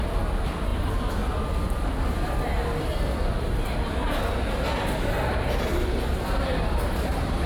National Concert Hall., Taiwan - waiting
People waiting to enter the concert hall, Sony PCM D50 + Soundman OKM II